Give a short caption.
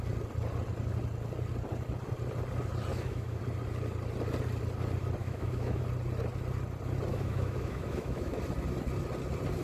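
A Yamaha motor scooter being ridden along at an even speed, heard from the rider's seat.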